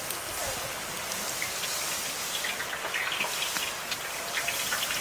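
Bread dough deep-frying in hot oil in a pot over a wood fire: a steady sizzle with scattered small pops, the pops growing more frequent about halfway through.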